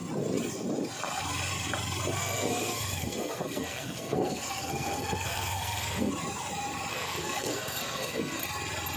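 Sport motorcycle engine running at low revs while riding slowly over a rough gravel track, with irregular crunches and knocks from the tyres and suspension on the stones.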